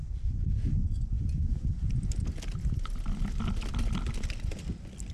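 Low, steady rumble of wind buffeting the microphone, with a few light clicks and rustles from handling as a small flathead is worked off the hook with pliers.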